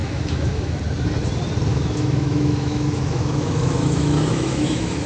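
Road traffic, with a motor vehicle engine running steadily as a low hum.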